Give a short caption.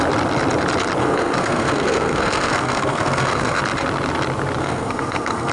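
Vehicle noise: a steady wash of road and engine sound with many small clicks and rattles through it, slowly growing quieter.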